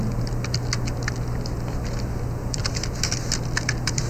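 Computer keyboard being typed on, a few scattered keystrokes with small gaps between them, over a faint steady low hum.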